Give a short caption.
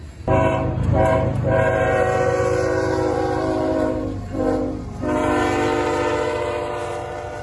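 Diesel freight locomotive air horn sounding a several-note chord, in long and short blasts, over the rumble of the passing train.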